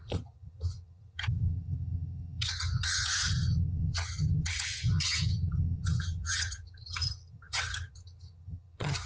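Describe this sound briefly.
Hands squeezing and stretching soft slime and clay, giving a run of sharp clicking pops.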